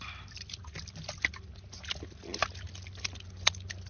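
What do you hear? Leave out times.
Shallow water trickling and dripping in a muddy clay channel, with scattered small splashes and slaps as a catfish wriggles through it. A steady low hum runs underneath.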